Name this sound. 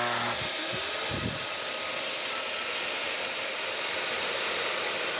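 track saw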